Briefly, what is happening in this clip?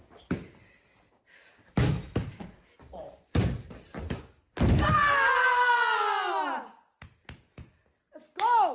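A basketball bouncing and thudding several times.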